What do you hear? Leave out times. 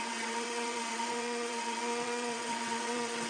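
Blendtec blender motor running at a steady speed.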